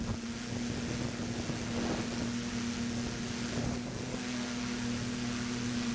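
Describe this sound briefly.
Multirotor drone's electric motors and propellers humming steadily, heard through its onboard camera, with wind buffeting the microphone.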